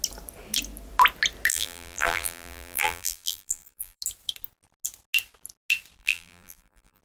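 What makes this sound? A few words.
dripping water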